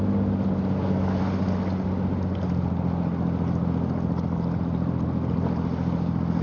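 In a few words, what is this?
ship engine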